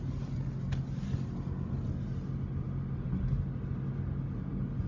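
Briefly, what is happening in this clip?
Steady low hum and rumble of a car's engine and tyres on the road, heard from inside the cabin while driving.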